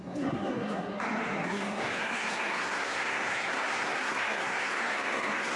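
Audience applauding. The clapping comes in strongly about a second in and then holds steady.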